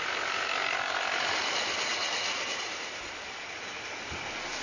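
00 gauge model diesel locomotive running past with wagons: its small electric motor whines while the wheels rattle along the sectional track. The whine eases off about three seconds in, with a couple of light knocks near the end.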